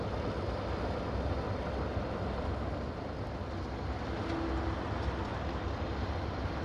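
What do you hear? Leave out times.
Sulzer diesel engine of an LDE2100 (060-DA) diesel-electric freight locomotive running with a deep rumble, mixed with the noise of the train.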